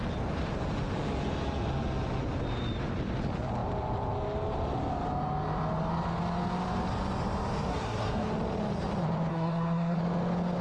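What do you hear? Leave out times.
Car engine running while driving, its pitch climbing in steps and dropping back several times as it accelerates and eases off, over steady road noise.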